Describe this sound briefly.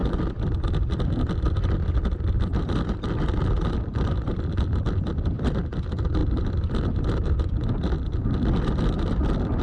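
MSUB bike riding over rocky dirt singletrack, heard through its handlebar-mounted camera: continuous rattling and jolting over the rocks with a low rumble and wind on the microphone, and a steady high whine running through it.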